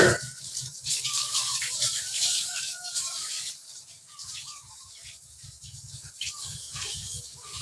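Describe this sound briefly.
Water pouring from a watering can over stacked plastic oyster-mushroom bags, splashing and running down them.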